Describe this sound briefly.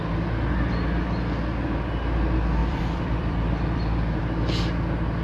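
A steady low engine-like hum, holding one pitch throughout.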